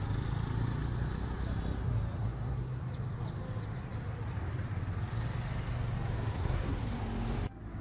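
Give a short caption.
Steady engine noise from road traffic on the street below, a low engine hum with hiss over it.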